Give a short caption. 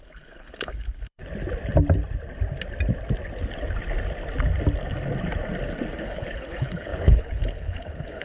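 Muffled underwater sound picked up through a camera's waterproof housing: a wash of water noise with scattered crackles and clicks.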